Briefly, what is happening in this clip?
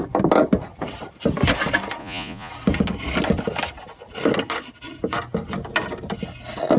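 A phone and a plastic cup on a string knocking, scraping and rubbing against the wooden sides of a narrow wall cavity, in an irregular run of clicks and scrapes with a couple of brief pauses.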